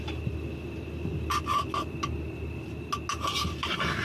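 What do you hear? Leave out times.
A metal spoon clinking against steel cookware and plates as food is dished up: a series of sharp, ringing metallic clinks.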